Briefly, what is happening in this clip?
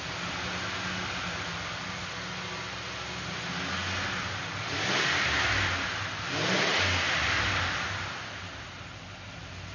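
The turbocharged 350 cu in LM1 V8 of a 1981 Chevrolet Camaro Yenko Turbo Z idles through its dual exhaust and is revved in short blips, in three groups.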